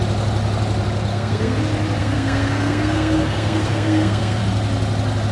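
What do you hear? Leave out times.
Compact track loader's diesel engine running steadily.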